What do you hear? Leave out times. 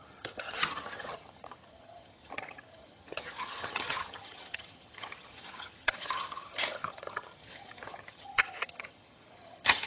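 Large seeds being handled and dropped one after another into a plastic bowl of water, giving irregular clicks, knocks and small splashes.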